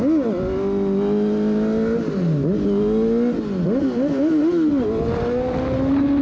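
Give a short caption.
Sport motorcycle engine heard from the rider's seat while riding, revving with the throttle.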